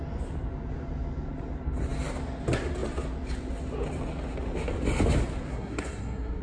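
Styrofoam corner protectors being pulled out of a large cardboard shipping box and set down: a few scattered scraping and knocking handling sounds, the loudest about five and a half seconds in, over a steady low hum.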